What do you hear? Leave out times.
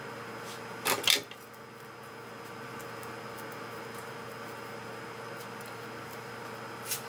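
Handling sounds from hair flowers being pinned into short hair.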